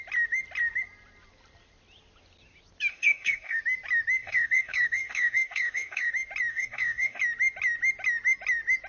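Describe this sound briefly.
Common greenshank calling.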